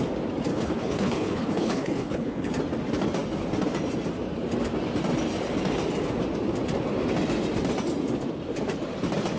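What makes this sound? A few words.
rumbling noise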